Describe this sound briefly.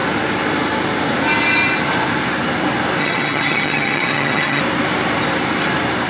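Steady hum of construction machinery at an earthworks site, with birds chirping over it.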